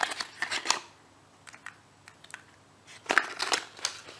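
Small cardboard boxes and packaging being handled: short cardboard rustles, scrapes and light clicks in two spells, one in the first second and another a little after three seconds in, with a quiet gap between.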